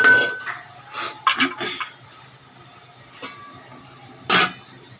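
Wooden spoon knocking and scraping against an aluminium cooking pan: a cluster of clatters with a brief metallic ring at the start, a few more knocks about one and a half seconds in, then one louder metal clank about four and a half seconds in as the lid goes onto the pan.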